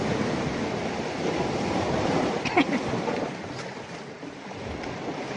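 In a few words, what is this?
ocean waves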